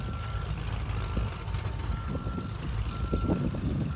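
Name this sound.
reversing beeper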